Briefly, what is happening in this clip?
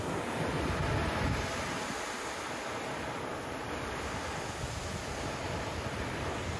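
Pressure washer's telescoping wand blasting a steady high-pressure jet of water against metal louvers and concrete on a building's exterior, a continuous hiss of spray.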